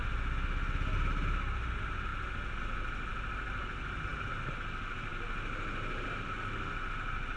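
Go-kart engines idling steadily, a constant drone with no revving.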